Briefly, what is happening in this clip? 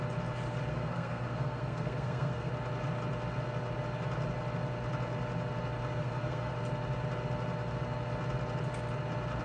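Benchtop drill press running steadily, a continuous motor hum with a few faint clicks as the countersink cutter and workpiece are handled.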